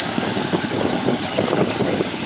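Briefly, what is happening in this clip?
Mahindra Yuvo Tech+ 405 DI tractor's diesel engine running while it pulls a disc harrow through dry soil, its loudness rising and falling.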